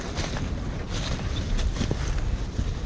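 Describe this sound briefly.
Wind buffeting the microphone.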